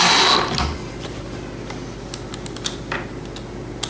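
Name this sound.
cordless drill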